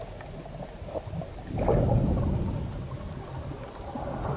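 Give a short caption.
Underwater ambience picked up by a diver's camera.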